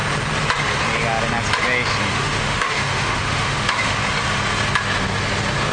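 Heavy-equipment diesel engine running steadily at a boring and drilling site, a constant low drone, with a few faint knocks.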